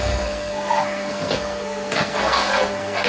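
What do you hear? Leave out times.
Irregular light knocks and clatters of objects being handled.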